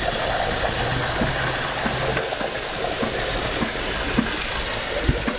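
Concrete pumper truck running steadily while ready-mix concrete is pumped through its hose into a foundation footing.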